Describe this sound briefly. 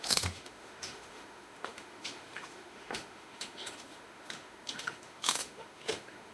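Close-up crunching and chewing of crispy deep-fried pork knuckle skin (lechon pata) as it is torn apart by hand and eaten, a run of sharp, irregular crackles.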